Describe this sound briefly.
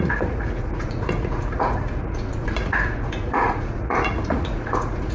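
A wooden spatula stirring shrimp in a metal pot, knocking and scraping irregularly against the pot.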